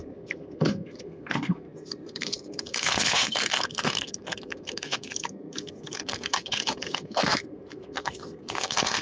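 A foil trading-card pack being torn open, its wrapper crinkling, with cards clicking and snapping as they are handled. The loudest crinkling comes about three seconds in.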